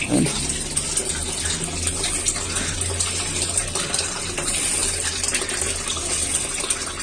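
Water running steadily into an aquaponics fish tank and splashing on its surface, with a low steady hum underneath.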